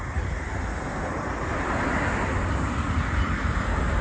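Distant jet noise from a Blue Impulse Kawasaki T-4, a rushing sound that grows steadily louder, with wind buffeting the microphone.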